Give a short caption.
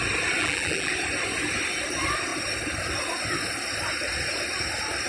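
Natural waterfall: water rushing and splashing steadily over low rock ledges into a pool, a constant full roar of white water.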